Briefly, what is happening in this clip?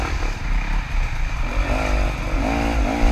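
KTM 300 two-stroke dirt bike engine revving up and down over and over as the throttle is opened and closed while riding.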